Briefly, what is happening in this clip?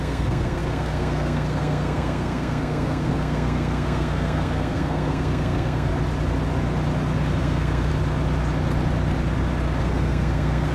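Piper PA-46-350P Malibu Mirage's turbocharged Lycoming six-cylinder piston engine and propeller running at taxi power: a steady drone.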